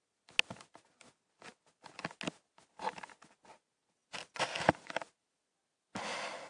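Irregular short rustles and small clicks from a camera worn by a cat, rubbing and knocking as the cat moves, with a longer rustle near the end.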